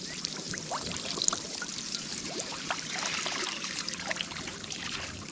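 Water splashing and trickling, a steady run of many small splashes and drips.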